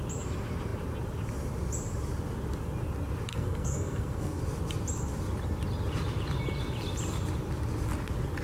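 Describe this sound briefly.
Pine-forest ambience.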